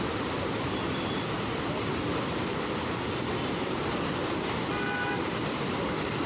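Lake water overflowing a stepped concrete spillway, pouring and splashing steadily. A short pitched tone sounds about four and a half seconds in.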